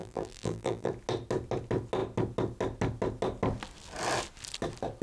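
A brush with a wooden back is tapped rapidly against a chainsaw chain's cutter teeth, giving sharp knocks at about five a second. The tapping knocks burrs and loose metal filings off the freshly filed edges. A short brushing scrape a little past the middle breaks the run before the tapping resumes.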